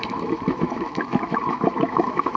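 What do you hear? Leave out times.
A scuba diver breathing through a regulator underwater: continuous bubbling and gurgling of exhaled air.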